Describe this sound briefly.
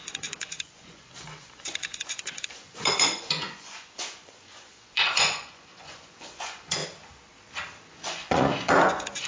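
Metal clinking, knocking and scraping as a diesel fuel injector is unscrewed and taken apart in a bench vise: nuts turned on their threads and steel parts knocked and set down.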